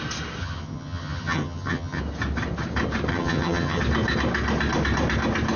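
Rapid clicking from the driveline of a BMW E39 528i as it rolls along, over a low steady rumble. The clicks start about a second in and come faster and faster. The owner traces the noise to the drive shaft.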